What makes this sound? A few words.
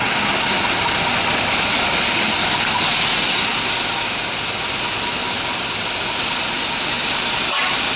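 truck engine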